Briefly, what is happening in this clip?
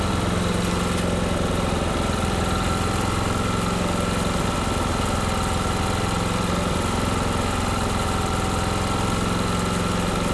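Westinghouse iGen 4500 DF inverter generator running steadily on propane.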